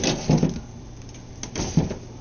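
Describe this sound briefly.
Small hand tools clicking and scraping against the plastic deck of an RC catamaran hull as its small screws are picked clean and worked loose. The clicks come in an irregular run, with a few louder knocks, over a steady low hum.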